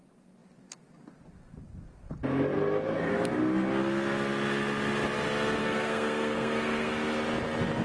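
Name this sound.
outboard motor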